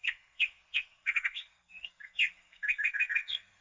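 A small bird singing: sharp, high chirps about three a second, broken twice by quick runs of four or five notes. It begins abruptly.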